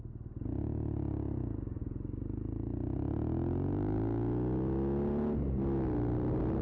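BMW R nineT Scrambler's air/oil-cooled boxer twin ticking over, then pulling away hard about half a second in and rising in pitch as it accelerates. There is a brief dip for an upshift about five and a half seconds in, after which the engine climbs again.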